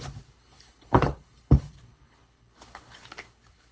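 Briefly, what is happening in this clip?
A deck of tarot cards being riffle-shuffled by hand.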